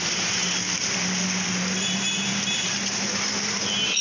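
Street traffic moving through floodwater: a steady rush of noise under a low steady hum. High-pitched beeps sound around the middle and again near the end.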